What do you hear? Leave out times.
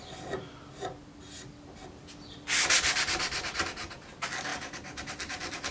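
Hand sanding of a guitar's headstock veneer with sandpaper.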